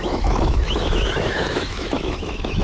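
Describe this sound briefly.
ZD Racing MT16, a 1/16-scale 3S brushless RC monster truck, driving hard over rough rocky ground: the motor whines, rising and falling with the throttle, over tyre scrabble on stones, with scattered sharp knocks.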